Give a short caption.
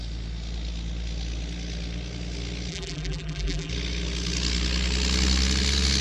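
Ford TW-25 tractor's turbocharged six-cylinder diesel engine pulling steadily as the tractor approaches and drives past.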